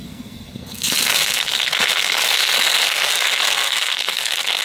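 Ginger paste hitting hot oil in a wok with bay leaves and panch phoron, sizzling loudly with a fine crackle. The sizzle starts suddenly about a second in, as the paste goes in, and carries on steadily.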